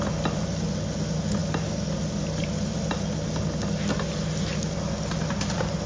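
Spring-roll-wrapped cheese sticks shallow-frying in hot oil in a pan: steady sizzling dotted with small pops and crackles. A steady low hum runs underneath.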